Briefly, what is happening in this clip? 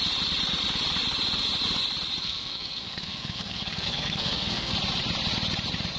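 Homemade belt-driven circular saw ripping sengon (albizia) wood.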